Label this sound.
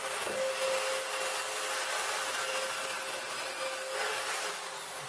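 electric drill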